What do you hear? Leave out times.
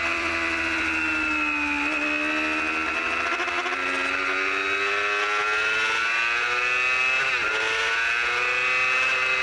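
Racing superbike's engine heard from an onboard camera at race pace, its pitch climbing and dropping again and again as the rider accelerates out of corners and rolls off for the next, with a steady low rumble underneath.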